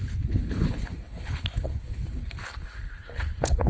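Footsteps through dry grass over a low rumble, with a few short clicks and crunches near the end.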